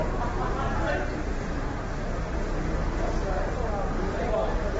via Calderai, Palermo (romanlux)
Via Calderai è la via dei fabbri e dei pentolai a Palermo. (EDIROL R-09HR)
SIC, Italia